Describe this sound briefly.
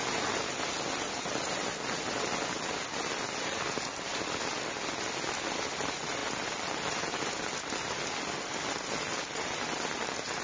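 Heavy rain pouring steadily onto a paved road and wet grass and trees, a dense, even hiss without let-up.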